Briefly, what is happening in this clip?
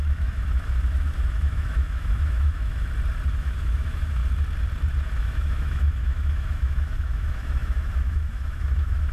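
2009 Harley-Davidson Dyna Super Glide's Twin Cam V-twin running at a steady cruising speed, heard from the rider's position, with a constant low wind rumble on the microphone as the loudest part.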